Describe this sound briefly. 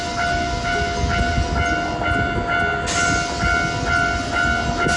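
Hiroden 3800-series Green Liner articulated tram pulling into the stop: low rumble of wheels and motors, with a falling electric whine as it slows. A few steady high tones sound throughout.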